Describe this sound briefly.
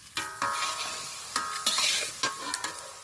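Eggs and cabbage sizzling in a large iron kadai while a long metal spatula scrapes and stirs around the pan in rapid, irregular strokes, the iron ringing faintly at times.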